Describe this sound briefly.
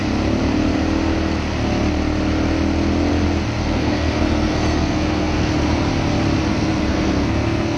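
ATV engine running steadily while driving, its pitch rising and falling a little with the throttle, over a continuous rush of road and wind noise.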